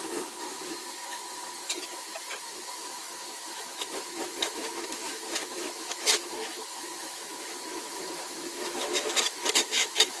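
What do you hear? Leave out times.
Wood lathe spinning a small magnolia hollow form while a hollowing tool cuts inside it through the opening.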